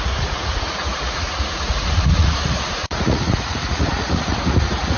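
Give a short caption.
Rainbow Falls, a thin mountain waterfall, spilling onto rock and into a pool: a steady, even rushing hiss. Irregular low rumbles come through it now and then.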